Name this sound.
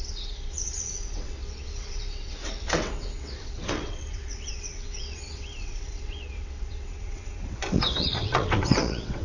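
chopping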